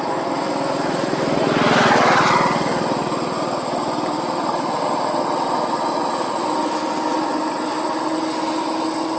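A motor vehicle passing: its sound swells to a peak about one and a half seconds in and fades over the next second, above a steady background hum.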